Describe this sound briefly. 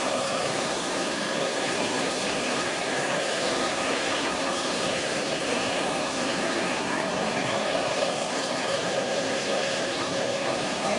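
F-16 fighter jet's single turbofan engine at taxi power, a loud, steady jet rush and whine as the jet taxis.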